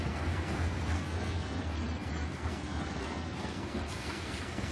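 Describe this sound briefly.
Freight train of covered hopper cars rolling past at close range: a loud, steady rumble of wheels on rail.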